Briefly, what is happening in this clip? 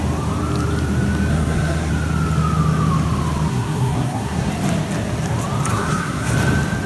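An emergency-vehicle siren sounding a slow wail.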